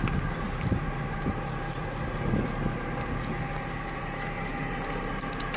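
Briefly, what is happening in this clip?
Container train running away along a curving track: steady metallic ringing from the wheels and rails with scattered sharp clicks, slowly fading.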